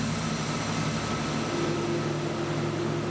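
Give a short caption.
Diesel multiple unit engines at a station platform: first a steady idling hum.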